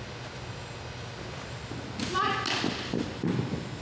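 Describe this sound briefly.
Sharp knocks of softballs being hit and landing on turf or in a glove, echoing in a large indoor hall. Two of the knocks carry a brief ringing ping. There are short shouts between them.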